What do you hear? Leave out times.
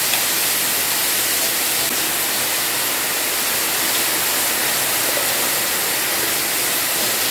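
Steady, even hiss of background noise.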